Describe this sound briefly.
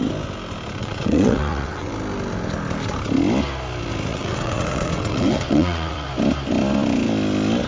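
KTM 150 XC-W single-cylinder two-stroke enduro engine under riding load, revving up and down repeatedly in short bursts of throttle.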